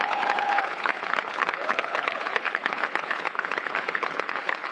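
Audience applauding, with dense, steady clapping. A single voice holds a long, level call over it in the first second, and a shorter one about two seconds in.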